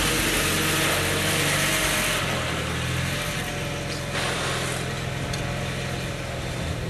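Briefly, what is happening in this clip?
Old farm tractor's engine running steadily as the tractor is driven and parked.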